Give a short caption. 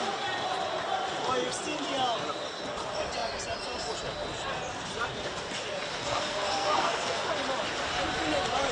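Pitchside sound of a women's football match: players shouting and calling to one another across the field, with thuds of the ball being struck.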